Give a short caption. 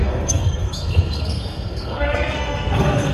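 Basketball bouncing on a hardwood court during play in a large sports hall, with a few brief high squeaks from sneakers on the floor and players' voices calling out.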